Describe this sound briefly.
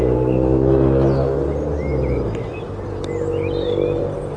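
Eurasian blackbird and European robin singing, short high notes scattered throughout.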